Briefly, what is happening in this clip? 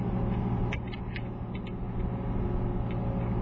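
Boat's diesel engine running steadily under way.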